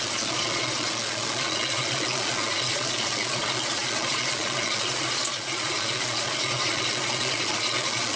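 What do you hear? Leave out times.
Reef aquarium water running and splashing steadily in the tank and sump.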